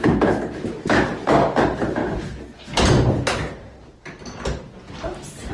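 A string of knocks and clatters from a door swing's metal over-door bars being slid onto the top edge of an interior door and the door being pushed shut. The loudest knocks fall about one and a half seconds in and at three seconds.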